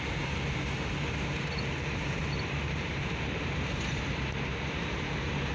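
Steady engine drone and road noise inside the cab of a delivery van cruising at speed, with a constant low hum.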